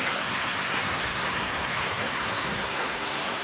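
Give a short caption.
Small waterfall and creek water cascading over rocks: a steady rush of falling water.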